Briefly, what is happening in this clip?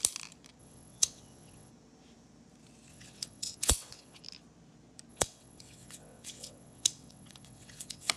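Scattered sharp metallic clicks and clinks from a Hawes J.P. Sauer Western Marshall single-action .22 LR revolver being worked by hand, its cylinder and action clicking as it is handled.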